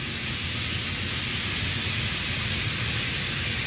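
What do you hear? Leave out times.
Steam locomotive letting off steam.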